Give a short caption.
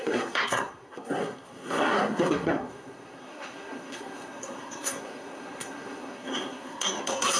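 Steel parts clinking and knocking as a bolt, washers and flat steel bars are handled and fitted through the bearing of a muller wheel. The knocks come irregularly.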